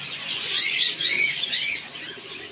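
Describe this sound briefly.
A dense, continuous chorus of many caged small birds chirping, with short chirps overlapping one another throughout.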